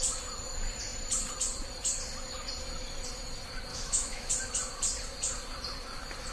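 Insects chirping and buzzing in a steady, high-pitched chorus, with short chirps repeating irregularly over a constant high drone.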